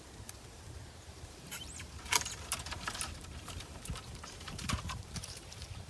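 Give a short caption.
Long-handled loppers cutting branches from a dormant stone-fruit tree, with twigs rustling and clicking: irregular sharp snips and clicks.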